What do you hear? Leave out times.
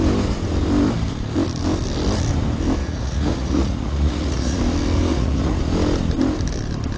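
Dirt bike engine running and revving up and down as the bike rides a rough trail.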